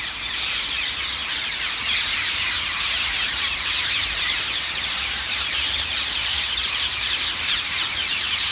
Garden of Remembrance, London Borough of Lewisham, London, UK - Ring-necked Parakeet Roost unusually without overhead planes
The intense sound of the thousands strong parakeet roost is usually mixed with planes en route to Heathrow Airport. This recording is during a rare gap between the aircraft.
14 August 2013